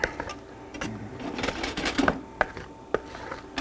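Wooden spoon stirring a chunky potato salad in a plastic mixing bowl: scattered, irregular light clicks and knocks of the spoon against the bowl.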